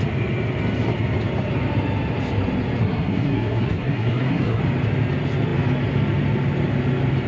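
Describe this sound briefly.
Claas Arion 650 tractor's six-cylinder diesel engine running steadily under load, heard from inside the cab, as the tractor pushes grass silage with its front loader.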